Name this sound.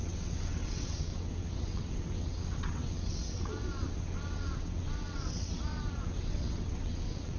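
crow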